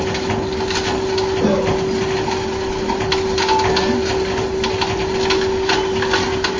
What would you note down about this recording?
The Danish Bank does everything to take off the weight that real money burdens your pockets with. here is one example: the coin counting cash counter.